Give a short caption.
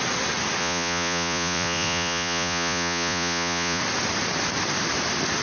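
Monsoon-swollen woodland waterfall: a heavy torrent rushing steadily and loudly over rocks.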